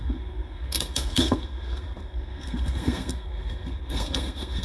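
Tin snips cutting through the nickel strip connections of a Milwaukee M18 battery's circuit board: a quick run of sharp metallic snaps about a second in, then lighter clicks and plastic rattles as the board is worked loose from the housing. A low steady rumble runs underneath.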